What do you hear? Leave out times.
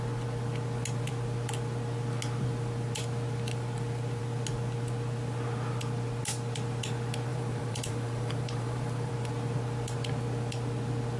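Small, irregular metallic clicks and ticks of a dimple pick working the pins of an Evva DPI dimple cylinder lock under tension.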